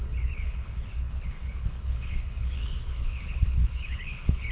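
A small songbird chirping repeatedly in short, quick phrases, roughly once a second, over a low steady rumble.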